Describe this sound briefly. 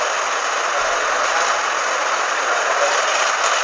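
Steady rushing background noise, like hiss or open-air ambience.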